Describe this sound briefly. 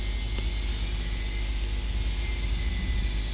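Steady low hum with a faint hiss under it: background noise on the recording while nobody speaks.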